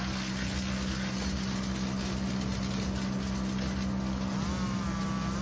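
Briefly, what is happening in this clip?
Caravaggi BIO230 T PTO-driven branch shredder and its tractor running steadily with the hopper empty: the rotor spinning with no load, with a constant low hum.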